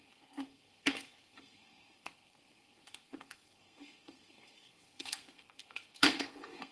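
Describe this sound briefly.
Irregular sharp plastic clicks and knocks from the capsule holder of a Krups Dolce Gusto Creativa coffee machine being handled and pulled out.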